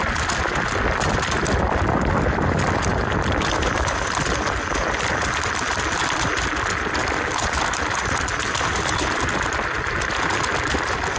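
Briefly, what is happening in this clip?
Kaabo Mantis Pro electric scooter riding over cobblestone paving: a steady rumble from the tyres with frequent rattling clicks from the jolts over the stones.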